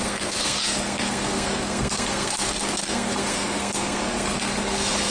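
Pages of a picture book rustling and flapping as they are handled, a string of short crinkles and light taps, over a steady low hum.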